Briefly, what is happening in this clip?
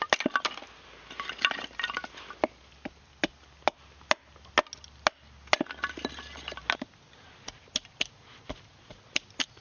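Small hatchet splitting firewood into kindling on a log chopping block.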